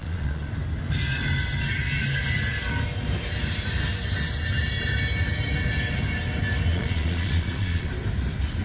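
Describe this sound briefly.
Freight cars rolling past at close range, with a steady low rumble of steel wheels on rail.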